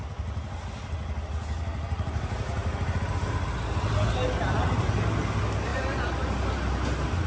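A motorcycle engine running at low revs close by, a steady low rumble that grows a little louder partway through, with faint voices behind it.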